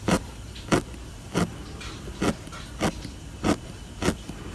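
Felting needle stabbing repeatedly through wool fibres into a felt backing, a short sharp stab about every two-thirds of a second, eight in all at an even pace.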